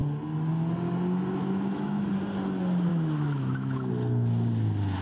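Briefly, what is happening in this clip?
First-generation Subaru Impreza rally car's flat-four engine revving up and falling back again and again as the car accelerates and brakes through tight turns, with tyre squeal in the corners.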